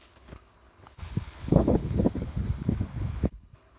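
Wind rumbling and buffeting on the microphone for about two seconds, cutting in and out abruptly.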